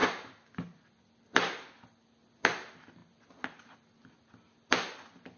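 Kitchen knife chopping through a block of soft traditional African black soap and striking a plastic cutting board: six sharp, unevenly spaced chops, four of them loud.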